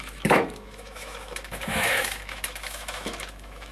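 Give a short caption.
Short cut-off ends of rattan cane clicking and rattling against the basket's wooden base and the tabletop as the basket is tipped and the loose pieces are brushed away.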